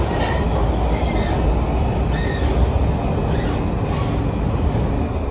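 A Washington Metro 6000-series railcar running on the track, heard from inside the car: a steady low rumble of wheels and running gear, with a few short, faint wheel squeals now and then.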